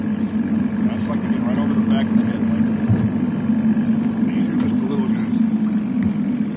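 Small outboard motor running steadily at a low, even speed, with faint voices over it.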